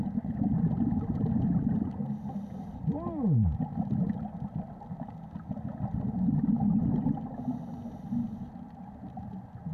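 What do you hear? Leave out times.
Scuba diver breathing through a regulator underwater.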